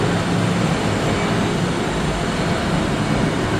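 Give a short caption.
A steady low mechanical hum with a hiss over it, unchanging throughout.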